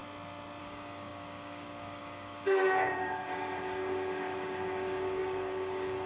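Tormach 1100M CNC mill starting into its job: a faint steady machine hum, then a steady whine that comes in suddenly about two and a half seconds in and holds at one pitch.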